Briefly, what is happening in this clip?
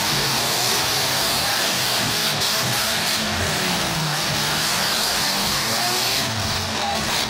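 Several compact demolition-derby cars' engines revving hard at once, their pitches rising and falling over one another, very loud throughout.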